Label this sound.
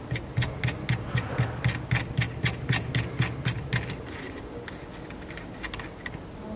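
bicycle hub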